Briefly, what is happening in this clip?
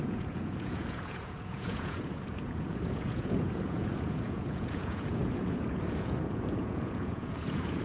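Wind rumbling on the microphone, a steady low noise with no clear engine tone.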